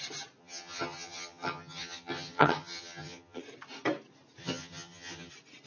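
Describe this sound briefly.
Plywood parts of a homemade knife-sharpening jig being handled, slid and set down on a workbench.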